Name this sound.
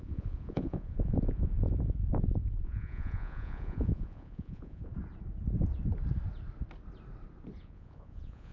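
wind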